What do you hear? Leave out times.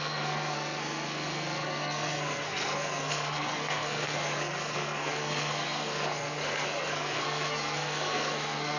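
Coconut husk peeling machine running steadily with a constant hum, its spiked rollers tearing the fibrous husk off coconuts fed in by hand, with a few sharp cracks.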